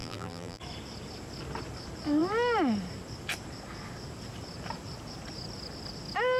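Crickets chirping in a steady, rapidly pulsing high trill. Over it come two drawn-out pitched calls that rise and then fall, the second louder and longer, near the end, and a single sharp click in the middle.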